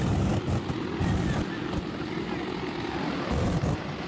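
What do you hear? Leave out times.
Quad bike (ATV) engines running in a group ride down a city street, recorded from a vehicle moving among them, with a dense low rumble and wind buffeting on the microphone that rise and fall.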